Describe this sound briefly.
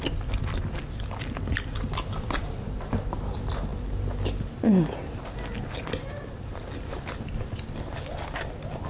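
A person eating spicy sauce-coated fried chicken and rice with their hands: bites, chewing and sharp wet mouth clicks.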